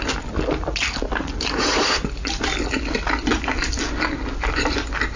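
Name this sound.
eating noodles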